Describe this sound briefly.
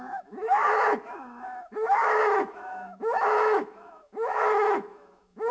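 Cattle calling: a jumble of overlapping calls that bend in pitch.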